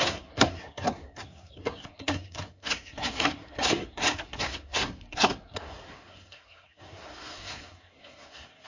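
A short broom sweeping out the floor of a wooden chicken coop in quick brushing strokes, about two or three a second. The strokes turn softer about five and a half seconds in.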